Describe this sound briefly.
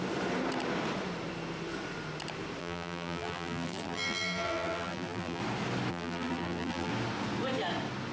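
High-pressure washer jet spraying water onto a foam-covered car body, a steady loud hiss with the spray spattering off the panels.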